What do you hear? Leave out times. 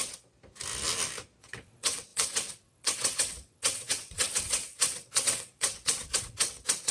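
Smith Corona Coronet Automatic 12 electric typewriter typing.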